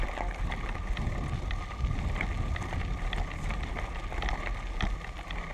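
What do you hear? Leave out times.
Tyres rolling over a loose gravel road.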